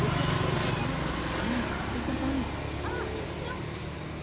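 A steady low engine hum, easing off slightly over a few seconds, with a few faint short chirps over it.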